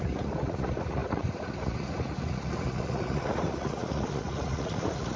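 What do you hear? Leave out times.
Motorboat engine running with a steady low drone, with water splashing along the hull and wind buffeting the microphone.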